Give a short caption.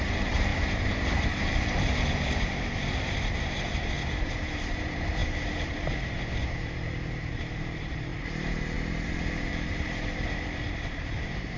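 Motorcycle engine heard from the rider's seat while riding on a highway.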